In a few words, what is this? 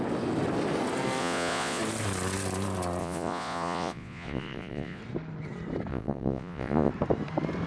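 rally car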